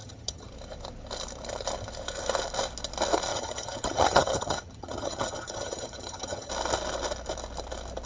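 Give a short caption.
Small plastic bags of diamond painting drills being handled.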